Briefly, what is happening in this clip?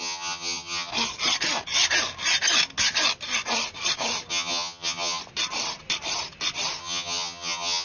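Steel hand file rasping across a forged steel knife blade in quick, even back-and-forth strokes.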